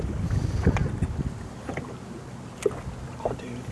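Wind rumbling on the microphone aboard a fishing boat, heaviest in the first second or so, with a few light clicks and knocks.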